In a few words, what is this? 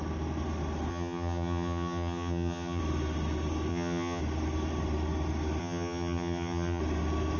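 combine harvester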